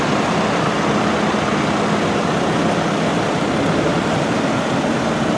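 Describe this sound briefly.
Diesel engines of large Fendt and John Deere farm tractors running steadily as the tractors drive past one after another, a continuous loud drone.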